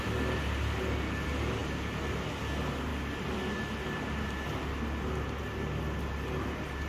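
Steady low rumble and hum of background noise in a large indoor underground concourse, such as ventilation, with a faint thin steady high tone running through it.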